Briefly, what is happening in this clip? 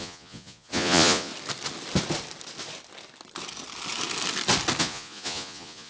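Sealed plastic bags of LEGO pieces being shaken out of a large upturned cardboard set box and tumbling onto a table, crinkling. The sound comes in loud rushes.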